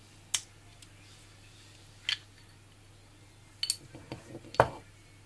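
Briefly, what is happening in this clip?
Scattered light metallic clicks and clinks of a Kromer Protector lock being taken apart by hand, its brass wafers worked out of the lock body.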